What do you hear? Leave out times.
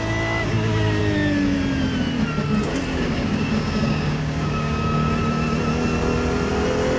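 Apollo Intensa Emozione's naturally aspirated V12, heard from inside the cabin at speed on track.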